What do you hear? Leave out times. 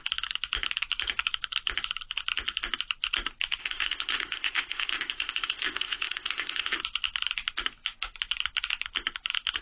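Continuous typing on a KBDFans D65 mechanical keyboard with a polycarbonate case and plate, Creampaca linear switches and Durock v2 stabilizers.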